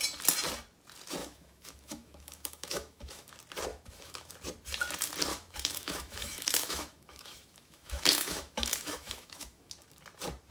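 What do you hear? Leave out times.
Inflated, fluffed-up butter snow slime made with clay and instant snow being stretched and squished by hand, giving many irregular small crackles and pops.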